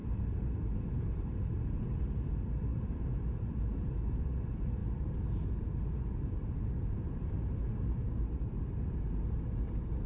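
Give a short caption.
Steady cabin rumble of a Boeing 737-900ER descending on approach, heard from a window seat, with the CFM56-7B turbofans running at low power.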